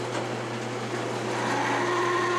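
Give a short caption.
Metal lathe running with a large twist drill boring into a spinning aluminium hub.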